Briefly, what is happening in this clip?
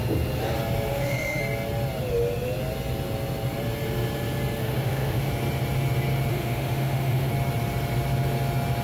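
EMAG VL-3 inverted CNC lathe running inside its enclosure.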